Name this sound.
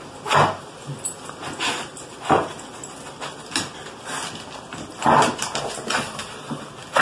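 dog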